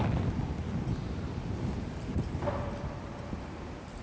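Footsteps and shuffling on a stone floor as a communicant gets up from the altar rail and walks away and the next one kneels, with a sharper knock about two and a half seconds in.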